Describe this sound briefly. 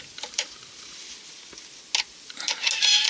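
A wrench tightening the nut on a car battery's negative terminal clamp as the cable is reconnected: scattered sharp metallic clicks and taps, with a few short scraping bursts.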